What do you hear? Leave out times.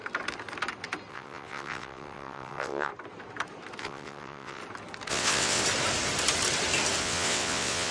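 Hail and rain pelting the ground and nearby surfaces: a dense rushing noise sprinkled with many sharp hailstone hits.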